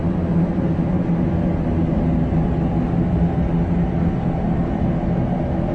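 Steady low hum of pumps and machinery running in a basement plant room, unchanging throughout.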